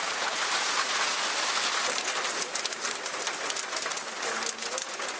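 Hail falling: a dense steady hiss of hailstones pelting grass and foliage. From about two seconds in until near the end, sharper individual ticks and patters of stones striking stand out over the hiss.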